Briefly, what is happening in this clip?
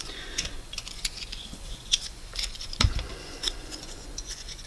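Paper, washi tape and a small metal cutting die being handled.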